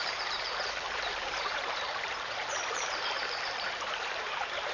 Voznický potok zurčing, birds singing on a sunny April day.
Recorded with Zoom H2n, 2CH, deadcat.
12 April 2019, ~06:00